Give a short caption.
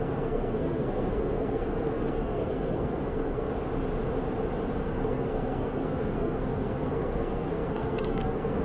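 Inside a moving Shinbundang Line subway car.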